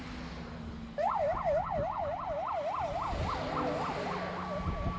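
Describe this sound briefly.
Convoy vehicles driving past with a steady engine drone.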